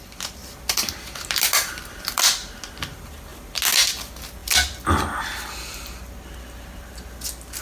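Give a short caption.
Kitchen shears cutting through snow crab leg shells, giving a series of sharp, irregular cracks and snaps with some crunching.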